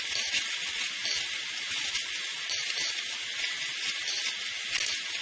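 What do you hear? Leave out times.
Felt-tip marker working on paper: faint scratching over a steady hiss, with a few sharp taps of the tip.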